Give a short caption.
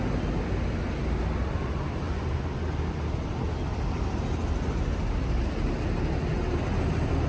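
Street traffic noise, a steady wash of engine and tyre sound with a strong low rumble throughout.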